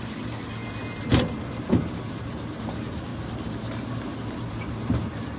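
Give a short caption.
Pedal-powered monorail car rolling along its elevated rail: a steady low rumble from the wheels and drive.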